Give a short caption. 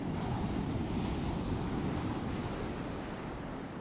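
Ocean surf washing onto the shore, with wind on the microphone; the wash swells louder several times as waves break.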